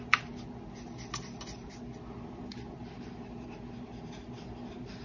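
Three quick light taps of a watercolour brush against a plastic paint palette, then faint strokes of the brush on cardstock paper.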